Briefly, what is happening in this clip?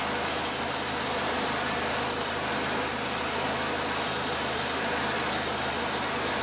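High-pressure sewer jetter running: a steady pump-and-motor hum under the loud hiss of its water jet blasting against a wooden plank. The nozzle had been reassembled wrongly and throws a plain steady stream instead of its intended cutting pattern.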